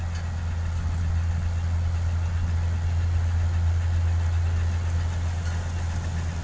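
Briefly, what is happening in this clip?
ROPA Tiger self-propelled sugar beet harvester running under load, a steady low engine drone.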